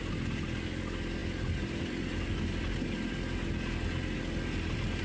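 Compact Kubota BX-series tractor's three-cylinder diesel engine running steadily while the tractor drives, heard close up from the operator's seat.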